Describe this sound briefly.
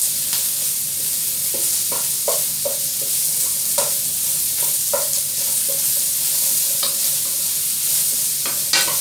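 Sliced onions sizzling in rendered chicken fat in a wok, stirred with a wooden spatula that scrapes and now and then knocks against the pan. The sizzle is steady.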